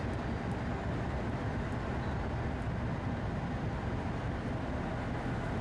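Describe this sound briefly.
MBTA Red Line 01800-series subway car running along open track, heard from inside the car: a steady, unbroken running noise of steel wheels on rail.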